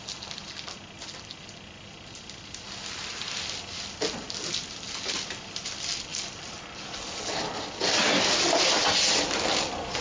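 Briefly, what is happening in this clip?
Soft rustling and crinkling of plastic packaging with scattered light clicks.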